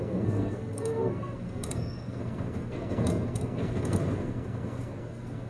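Inside an ET127 series electric train car on the move: a steady low hum with wheel and rail noise and occasional light clicks.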